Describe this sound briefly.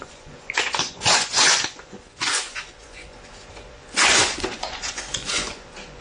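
A paper sticker packet being torn open and crinkled by hand, in a series of short rustling tears. Lighter clicks and taps come from stickers being handled.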